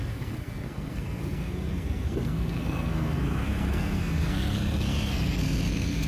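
Road traffic: a vehicle engine on the nearby road growing louder, with a wavering engine tone that rises toward the end, over a steady low rumble.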